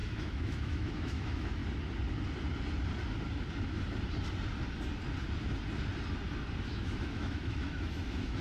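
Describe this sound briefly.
Freight train of covered hopper wagons rolling past at steady speed.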